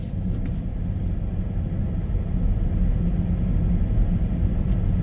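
Steady low rumble inside the cab of a Jeep Patriot creeping along a snow-covered road at low speed: engine and tyre noise. There is a brief knock right at the start.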